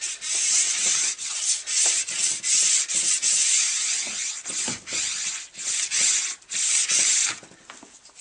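Plastic wax scraper drawn along the base of a cross-country skate ski in repeated strokes, roughly two a second, scraping off the excess glide wax that was ironed in and left to cool. The scraping stops near the end.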